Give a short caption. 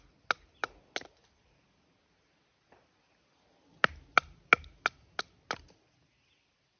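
Firewood being chopped.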